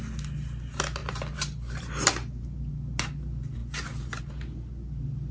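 Small handheld brow-shaping razors being picked up and handled: a few faint, scattered clicks and scrapes over a low steady hum.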